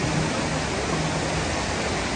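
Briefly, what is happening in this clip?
Steady rushing of a mountain stream and its waterfalls in a rocky gorge.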